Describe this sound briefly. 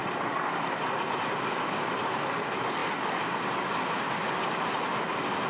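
A dense, steady rattle of rounded river cobblestones tumbling and clattering against one another as the cargo flows out of a barge's hold.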